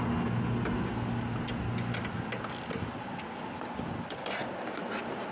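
Scattered, irregular metallic clicks from a ratchet wrench and bolts as the valve cover bolts of a GY6 150cc scooter engine are tightened. A steady low hum underneath fades out about two seconds in.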